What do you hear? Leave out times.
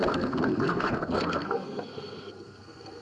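Scuba regulator exhalation heard underwater.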